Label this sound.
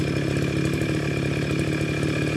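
brush cutter engine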